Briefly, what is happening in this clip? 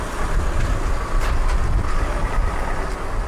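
Road traffic on a town street: motor vehicles running under a steady low rumble.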